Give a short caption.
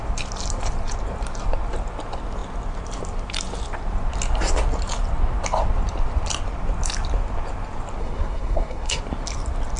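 Close-miked chewing of a mouthful of rice and pinakbet with pork: wet mouth clicks and smacks.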